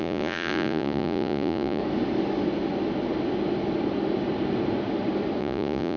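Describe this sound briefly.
Electric fan running steadily with a low whir.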